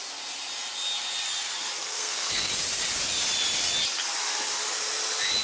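Circular saw running with its blade set shallow, making repeated closely spaced kerf cuts across a board to dado out a channel. It grows louder twice, about halfway through and again near the end.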